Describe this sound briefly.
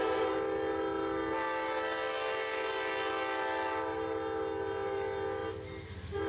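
Diesel locomotive five-chime K5LA air horns sounding long, loud chords.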